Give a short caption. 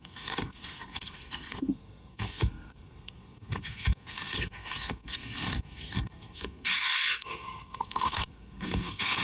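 Close-up paper handling: sticker sheets being shuffled and slid into a paper sleeve. Soft rustling and brushing strokes are broken by light clicks and taps.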